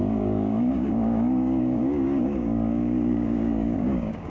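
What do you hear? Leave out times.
Off-road dirt bike engine running hard on a forest trail, its pitch rising and falling again and again with the throttle as the rider works through the single track.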